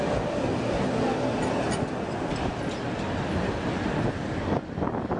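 CKD Tatra T4D tram with a B4D trailer passing close by: steel wheels rolling on the rails over a steady hum, with a few sharp clicks about one and a half to two and a half seconds in. Near the end the sound changes abruptly to wind gusting on the microphone.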